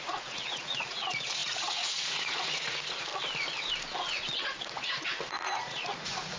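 Chickens clucking, with a run of short, high, falling peeps several times a second.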